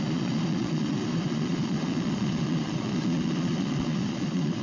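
Small gas stove burner running, its flame making a steady low rushing noise.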